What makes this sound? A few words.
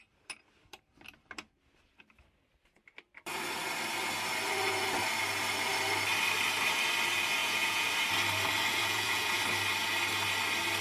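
bandsaw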